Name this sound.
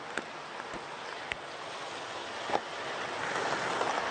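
model train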